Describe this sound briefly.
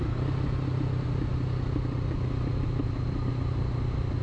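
Motorcycle engine running steadily under way, heard from the rider's camera with road and wind noise; the bike is a Honda CBR500R with a parallel-twin engine.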